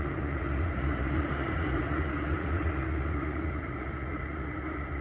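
Motorcycle engine running steadily as the bike rides along at an even speed.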